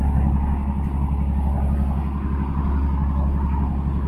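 A tour boat's engine running steadily, a low even drone heard from on board.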